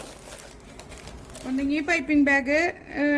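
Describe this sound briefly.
Clear plastic zip-lock bag crinkling as it is handled and pulled down over a ceramic mug.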